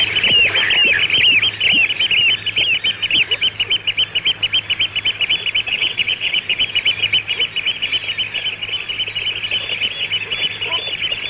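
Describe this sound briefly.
Eurasian oystercatchers piping.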